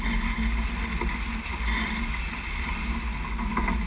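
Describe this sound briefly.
Water rushing along a sailing yacht's hull as it heels under sail, with wind buffeting the microphone as a steady low rumble.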